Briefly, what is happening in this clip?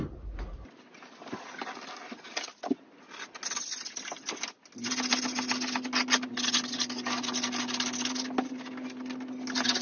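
Damp wallpaper backing paper being scraped and pulled off a wall.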